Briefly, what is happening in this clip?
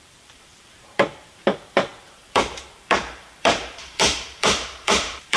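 Hammer nailing into wooden framing: three blows.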